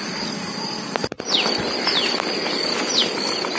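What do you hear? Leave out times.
Lakeside ambience: a steady, high, pulsing insect trill, with scattered light clicks and a few faint bird chirps.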